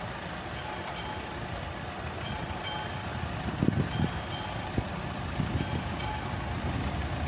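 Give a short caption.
Railway crossing warning bell of an AŽD 71 crossing, ringing in regular strokes, while a ČD double-deck electric passenger train passes.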